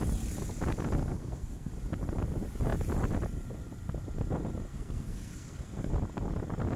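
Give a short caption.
Wind buffeting the microphone of a moving vehicle in gusts, over a steady low road and engine rumble.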